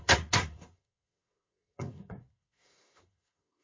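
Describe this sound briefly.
Small hammer peening copper boat rivets over roves in wooden planking.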